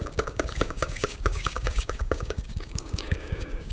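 ASMR mouth sounds close to the microphone: a rapid run of wet mouth clicks and smacks, made into cupped hands. About three seconds in the clicks thin out into a softer, breathy sound.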